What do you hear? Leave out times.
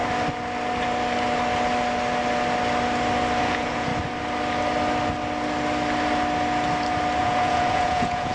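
Anderton Boat Lift's caisson gate machinery running with a steady hum of several held tones as the guillotine gate is raised.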